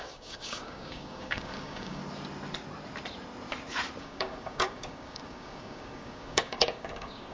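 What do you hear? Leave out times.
Metal rod stirring and spreading charcoal in a steel mangal: coals clinking and the rod scraping and knocking against the grill in irregular clicks.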